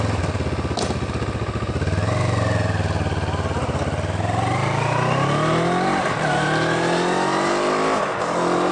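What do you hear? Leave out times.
CFMoto 650MT's 650 cc parallel-twin engine idling.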